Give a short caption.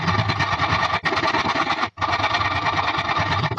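Coarse wood rasp scraping a wooden shotgun butt stock held in a vise, stroke after stroke with short breaks.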